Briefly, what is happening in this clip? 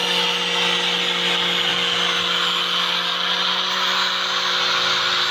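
Electric angle grinder with a sanding disc running steadily while round bamboo pieces are pressed against it to sand them smooth: a continuous high motor whine with grinding hiss, its pitch shifting slightly now and then as the work is pressed on.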